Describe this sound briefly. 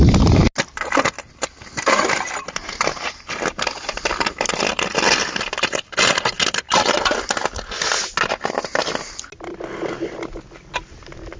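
Nordic skate blades gliding and scraping over frost-covered lake ice.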